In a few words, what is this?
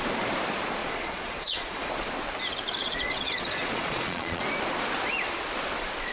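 ocean waves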